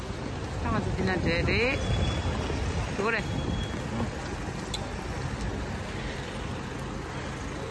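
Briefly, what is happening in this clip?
City street sound: a steady low traffic rumble from passing cars.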